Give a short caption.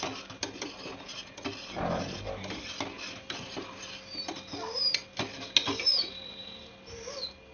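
Metal ladle stirring and scraping in a stainless steel pot of hot milk, with irregular clinks and knocks against the pot. The milk is kept stirring so it does not catch on the bottom while it boils down.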